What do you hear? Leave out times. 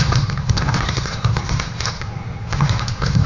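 Fast typing on a computer keyboard at about 90 words a minute: a rapid, steady stream of key clicks over a low steady hum.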